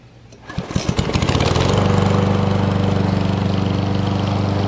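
A walk-behind lawn mower's small gasoline engine starting about a second in. It fires unevenly at first, then catches and settles into a steady run.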